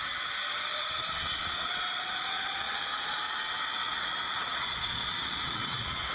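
Zip line trolley running along the steel cable at speed: a loud, steady whir with a thin whine that rises slowly in pitch as the rider gathers speed. Wind buffets the microphone underneath it.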